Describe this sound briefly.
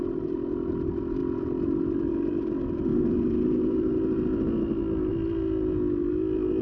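KTM two-stroke dirt bike engine running under load, its pitch rising and falling as the throttle opens and closes, with some rattle from the bike.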